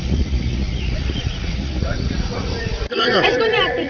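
Wind rumbling on the microphone of a camera carried on a moving bicycle, with faint voices in the background. About three seconds in it cuts off abruptly to close conversation.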